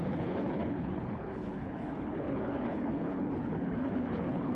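F-16 fighter jet's single turbofan engine heard from the ground during a display pass: loud, steady jet noise.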